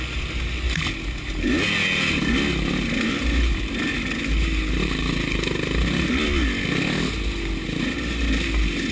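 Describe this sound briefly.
KTM 200 two-stroke dirt bike engine running on and off the throttle, its revs rising and falling again and again, with the bike clattering over rough trail.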